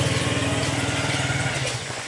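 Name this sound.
engine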